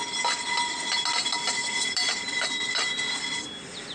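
Dishes and cutlery clattering as they are handled, about a dozen sharp metallic clinks with a ringing tone that fades out about three and a half seconds in.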